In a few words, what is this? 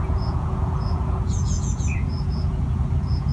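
bird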